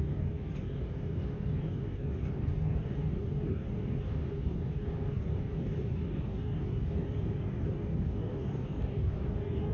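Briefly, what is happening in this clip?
Steady engine and airflow noise inside a jet airliner's passenger cabin during the climb after takeoff: mostly a low rumble, with a few faint steady hum tones over it.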